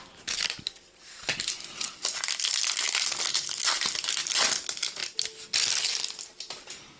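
Thin plastic crinkling in short, irregular bursts as a trading card is slid into a clear protective sleeve, with a few light clicks.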